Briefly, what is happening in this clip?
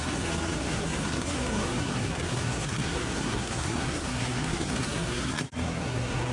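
Small jump plane's engine and propeller droning, with loud wind rushing through the open door onto the microphone. In the later part the steady engine tone fades out under a louder rush of wind, and there are two brief breaks in the sound.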